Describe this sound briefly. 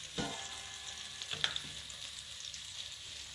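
Cherry tomatoes and onion sizzling gently in oil in a frying pan, with a wooden spatula stirring and scraping against the pan in short strokes.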